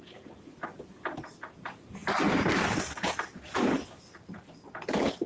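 Candlepin bowling alley clatter: loud crashes and knocks of balls and pins on the lanes, the biggest about two and a half seconds in, then two shorter knocks near four and five seconds, with small ticks in between.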